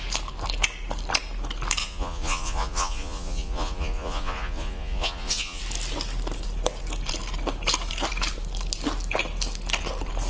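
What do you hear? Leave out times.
A person biting and chewing crispy battered fried meat on the bone, the coating crunching in many small irregular crackles.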